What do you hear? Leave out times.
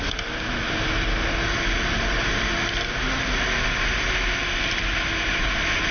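Snowmobile engine running steadily at trail speed under the rider, with a wide rush of wind and track noise; the engine note drifts up and down a little with the throttle.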